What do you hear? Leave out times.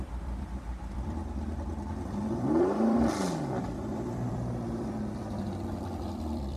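Several performance cars accelerating away one after another, engines revving up and dropping back between gear shifts.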